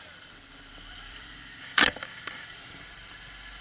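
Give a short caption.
ATV engine running low and faint while riding through a muddy track.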